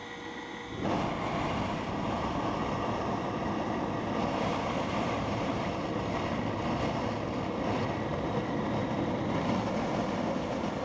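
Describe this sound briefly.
Electric jet engine's centrifugal compressor, driven by a 5.3 kW brushless motor.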